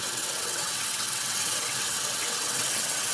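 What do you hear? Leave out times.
Kitchen faucet running in a steady stream into a stainless steel sink, the water splashing over a peeled potato being rinsed under it.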